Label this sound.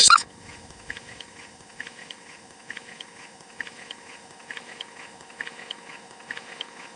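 chicken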